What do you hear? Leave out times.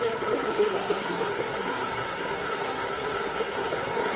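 Hand-held hair dryer running steadily: an even whir of air with a steady motor hum, blowing on a toy poodle's wet coat to dry it after a shampoo.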